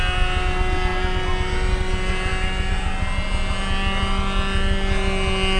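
Fox .45 two-stroke glow engine of an RC model airplane in flight, a steady high-pitched propeller buzz whose pitch shifts a little about two and a half seconds in as the plane moves through the sky.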